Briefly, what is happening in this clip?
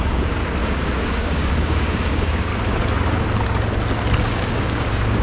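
Gusty wind rumbling over the microphone with choppy river water washing against the bank.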